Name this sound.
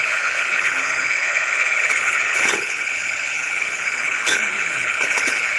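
model excavator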